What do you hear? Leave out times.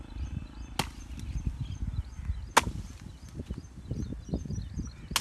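Axe chopping a fresh, leafy shisham (tahli) branch.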